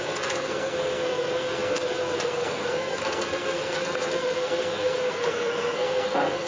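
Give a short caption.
A winch motor running with a steady, slightly wavering whine while it pulls the International B-160 firetruck up the ramps onto the steel trailer deck.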